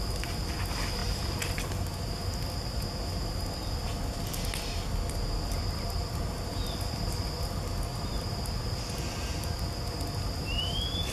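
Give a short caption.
Outdoor ambience: insects keeping up a steady high-pitched trill.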